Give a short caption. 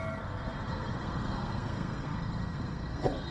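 Steady road traffic from motorcycle taxis, minibuses and cars passing on a busy city road, with a continuous low engine rumble.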